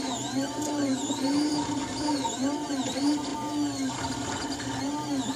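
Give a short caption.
Printrbot Simple Metal 3D printer printing.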